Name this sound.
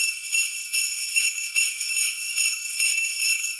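sleigh bells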